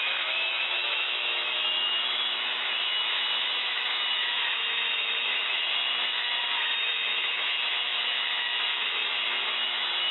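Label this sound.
hammer drill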